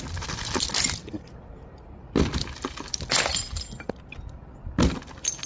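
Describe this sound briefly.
Glass bottles breaking and shattering, with pieces clinking and scattering.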